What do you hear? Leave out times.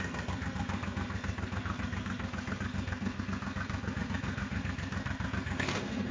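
A 1988 Honda Shadow 1100's V-twin running at idle through Cobra drag pipes, a loud, steady, lumpy beat of exhaust pulses.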